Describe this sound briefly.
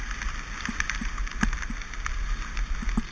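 Mountain bike tyres rolling fast on a wet surface, hissing and spraying water, with the bike clattering and clicking over bumps and a low rumble underneath.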